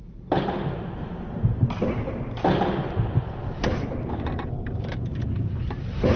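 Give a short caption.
Heavy thuds and metallic clanks as a red metal skateboard-ramp frame is set down on a concrete floor and fitted together: five main hits, with lighter clicks in between.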